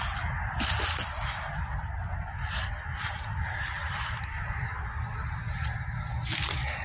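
Footsteps crunching and rustling through dry fallen leaves, in irregular steps, over a low rumble of wind on the microphone.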